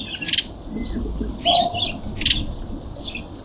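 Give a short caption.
Garden birds calling, with many short, high chirps and whistles scattered throughout.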